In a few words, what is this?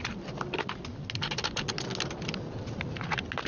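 stop blocks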